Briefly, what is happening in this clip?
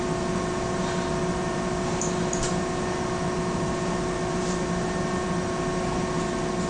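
Steady electrical hum made of several constant tones.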